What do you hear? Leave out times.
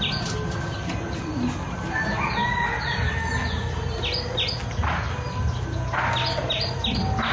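Birds calling outdoors: short high chirps come in quick runs of three or four.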